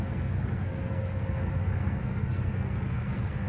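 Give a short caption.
Steady low rumble of wind buffeting the microphone.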